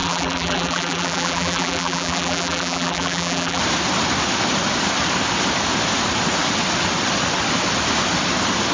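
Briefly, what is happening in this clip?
Mountain stream running steadily: a continuous, even rush of water.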